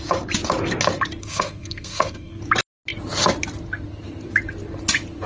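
Chinese cleaver slicing garlic cloves and ginger root on a wooden cutting board: sharp knocks of the blade striking the board, about two to three a second, with a short break just past the middle.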